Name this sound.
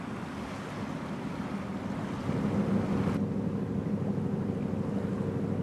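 boat engine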